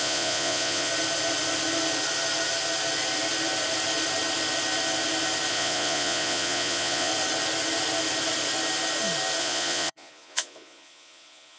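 Flashforge Adventurer 5M Pro core-XY 3D printer running a high-speed print: a steady whir of fans and motors with several steady tones, which cuts off about nine and a half seconds in. After it comes a single click over a faint hum.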